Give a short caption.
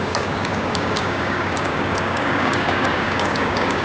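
A high-pitched shout that rises.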